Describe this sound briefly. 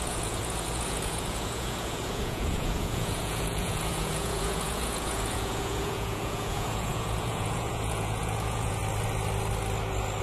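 Swaraj farm tractor's diesel engine labouring under heavy load as it hauls a fully laden soil trolley, hard enough to lift its front wheels.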